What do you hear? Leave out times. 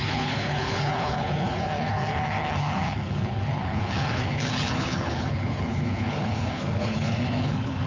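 Engines of off-road race vehicles revving and easing off as they race, with several rising and falling engine notes overlapping over a steady low rumble.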